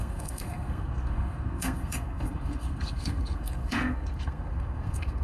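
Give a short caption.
A few sharp clicks and knocks of small hardware being handled and fitted.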